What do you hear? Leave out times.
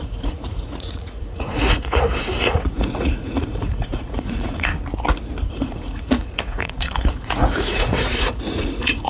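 Close-miked eating: crunching bites and chewing of fried chicken and rice eaten by hand, in irregular bursts.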